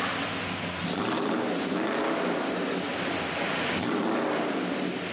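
Buick Riviera's V8 revving through a new stainless-steel exhaust, blipped twice: once about a second in and again about four seconds in, settling back toward idle between.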